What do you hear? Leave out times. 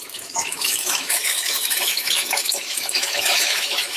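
Chopped ground beef and cheese sizzling on a flat electric griddle, with a spatula scraping and knocking against the griddle surface now and then.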